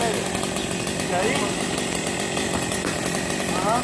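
Chainsaw running steadily while an oak is being cut down, with faint shouted voices and one sharp click about three seconds in.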